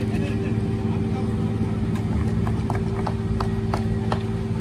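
Diesel engine of an asphalt paver running steadily, with scattered short clinks and scrapes of rakes, lutes and shovels working the fresh asphalt.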